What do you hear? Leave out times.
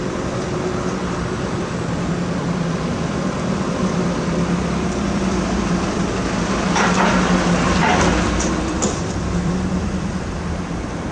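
Steady low mechanical hum of a running machine, with a constant low tone.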